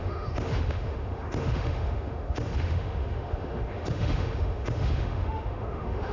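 Temple-festival fireworks going off one at a time: five sharp bangs at uneven intervals of about a second, over a low steady rumble.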